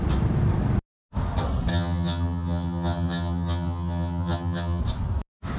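Stir-frying in a wok: a metal spatula clacks against the pan in a quick, even rhythm of about three to four strokes a second over a steady low rumble. The sound cuts out briefly about a second in and again near the end.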